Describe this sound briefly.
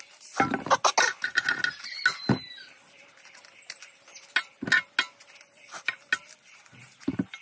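A knife cutting small pieces off a hand-held chunk of food, with the pieces dropping into a large stainless steel basin: irregular clicks, knocks and clinks, some in quick runs.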